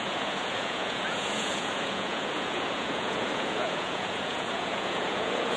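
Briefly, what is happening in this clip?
Steady, even din of a busy city square, traffic and crowd noise with some indistinct chatter.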